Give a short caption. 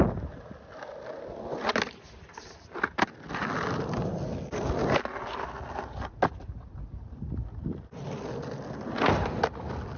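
Skateboard wheels rolling over rough asphalt, broken by many sharp clacks of the board popping and landing, and the scrape of the trucks and deck sliding along concrete curbs.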